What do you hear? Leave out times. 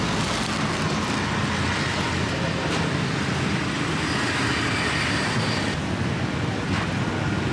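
Steady street traffic noise, a constant din of passing vehicles.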